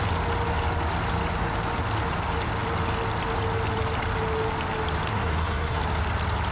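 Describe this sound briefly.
Garden pond waterfall splashing over rocks, a steady rush of water, with a small fountain spraying into the pond. A low steady hum runs underneath.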